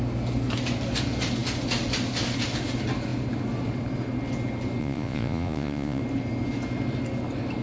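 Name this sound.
slurping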